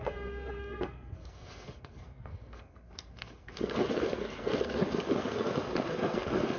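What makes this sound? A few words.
food chopper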